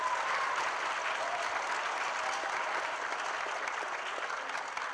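Audience of schoolchildren applauding, breaking out all at once and easing off slightly near the end.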